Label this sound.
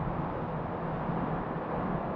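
wind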